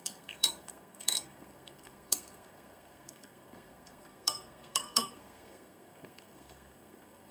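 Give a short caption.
Chopsticks clicking and tapping against ceramic bowls and a plate, in scattered, irregular clicks, a few louder ones ringing briefly, with chewing between them.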